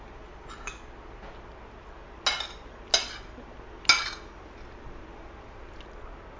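Metal spoon and fork scraping and clinking against a ceramic plate while scooping up rice, with several sharp clinks, the loudest about two, two and a half and three and a half seconds in.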